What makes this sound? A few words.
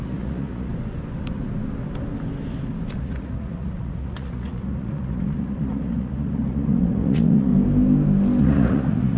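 traffic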